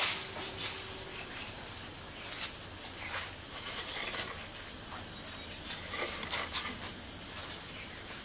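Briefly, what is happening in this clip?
Steady high-pitched shrilling of insects.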